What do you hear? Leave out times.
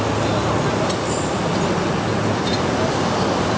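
Road traffic passing close by: a street sweeper truck, a pickup and a box truck drive past one after another, a steady drone of engines and tyres on the road.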